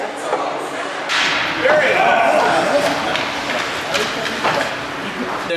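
Crowd in an indoor hockey arena cheering and shouting after a goal. It swells about a second in, with a few sharp knocks mixed in.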